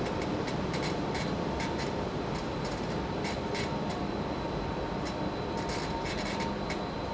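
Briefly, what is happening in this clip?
Steady rumble and hum of a vehicle driving slowly through a rock tunnel, with scattered light clicks and rattles.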